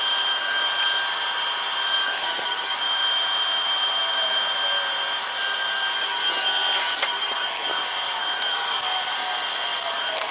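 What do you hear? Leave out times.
Steady high-pitched whine and hum of workshop background noise, with a few faint clinks of hand tools on an engine block.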